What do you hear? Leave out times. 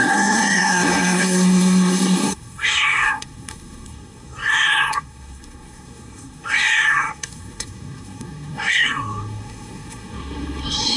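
Cats meowing one call at a time. First a tabby-and-white cat gives an arched meow.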